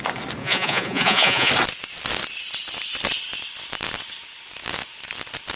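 Small clear plastic zip-top baggies crinkling and rustling as cube sticker sheets are pulled out of them, with many short crackles, busier in the first couple of seconds and sparser after.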